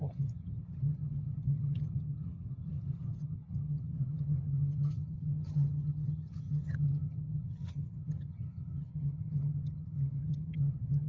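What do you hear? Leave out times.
A steady low hum that swells and fades without stopping, with a faint thin high tone held above it and a few scattered soft clicks.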